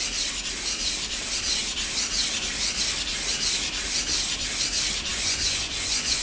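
Knife blade being sharpened by hand on a wet whetstone, scraping back and forth through the stone's slurry in quick, even strokes, about three a second. The strokes are raising a burr along the edge.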